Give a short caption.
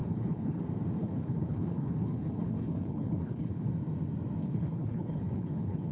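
Steady airliner cabin noise heard from inside the cabin: the even, low rush of the engines and the air streaming past the fuselage.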